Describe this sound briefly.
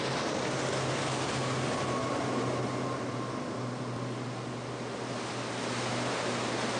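Outboard-powered boats running through a choppy inlet: steady engine drone under the rush of breaking waves and spray, with wind buffeting the microphone.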